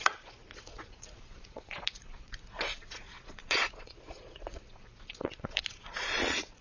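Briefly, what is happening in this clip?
A person biting and chewing soft durian flesh, with many irregular mouth clicks and smacks throughout.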